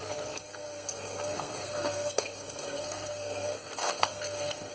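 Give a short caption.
An egg frying in oil in a nonstick frying pan, sizzling steadily with many small crackles and pops of spattering fat.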